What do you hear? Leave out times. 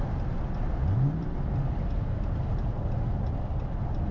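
Dodge Challenger SRT Hellcat's supercharged 6.2-litre HEMI V8 heard from inside the cabin under way, still on its stock intake. The engine note holds fairly even.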